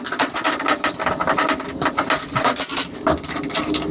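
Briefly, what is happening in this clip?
Steel plate, machined angle-iron pieces and small fixings being handled and fitted together on a steel workbench: irregular metallic clinks, taps and clatter.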